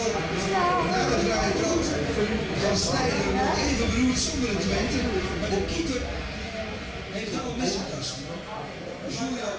amsterdam, marnixstraat, melkweg cafe
at the melkweg cafe in the afternoon, watching the soccer wm quarterfinal with a group of dutch fans - shouts and screams of pleasure at the end of the game
city scapes international - social ambiences and topographic field recordings